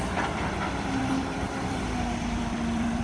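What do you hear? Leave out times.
Caterpillar hydraulic excavator working as it loads a dump truck with soil: its diesel engine runs steadily under load, with a whining tone that rises and falls a few times as the boom, arm and bucket move.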